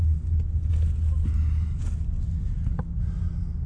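Steady low rumble throughout, with faint scrapes on loose ballast stones and a single sharp click about three seconds in.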